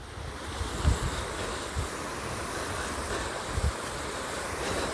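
Steady hiss of wind and rain, with a few low thumps where gusts buffet the microphone.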